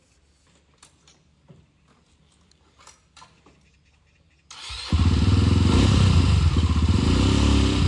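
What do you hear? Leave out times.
Light clicks and knocks of things being handled.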